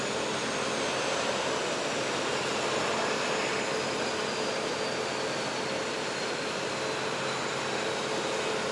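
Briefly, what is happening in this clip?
Steady drone of running flight-line machinery.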